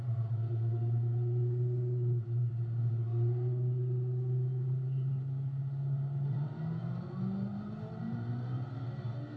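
Dwarf race car's engine heard from inside the cockpit, running loud and steady at a constant pitch. About six and a half seconds in, its pitch climbs in steps as the car accelerates.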